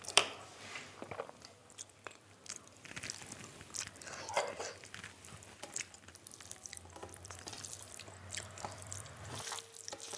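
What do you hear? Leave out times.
Close-up eating sounds: fingers squishing and mixing rice with curry on a steel plate, and mouthfuls being chewed, with scattered small wet clicks and taps.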